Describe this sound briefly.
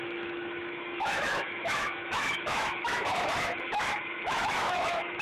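A Dyson vacuum cleaner running with a steady hum.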